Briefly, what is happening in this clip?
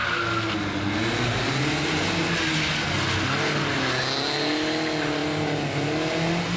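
BMW E36 3 Series sedan's engine revving up and down as the car slides around cones, with tyre skid noise on wet tarmac.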